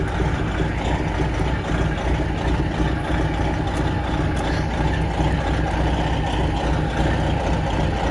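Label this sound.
truck engine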